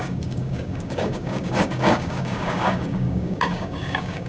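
A knife cutting through a crisp, crumbly apple tart crust, short dry crunching and scraping strokes, with a couple of sharp clicks of metal on the plate near the end as a cake server slides under the slice.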